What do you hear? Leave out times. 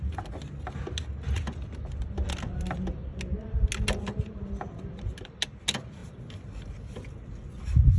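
Hand tools and engine parts being handled in a car engine bay: scattered clicks, clatter and knocks.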